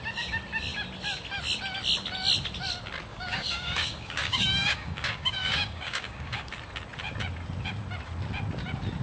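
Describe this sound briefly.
American coots calling during a territorial fight.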